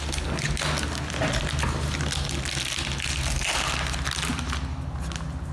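Plastic shisha tobacco pouch crinkling and crackling as it is squeezed and handled, dense crackles for about five seconds, then thinning out near the end.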